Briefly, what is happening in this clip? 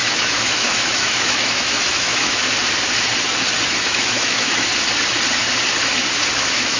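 A creek running: a steady, unchanging rush of water.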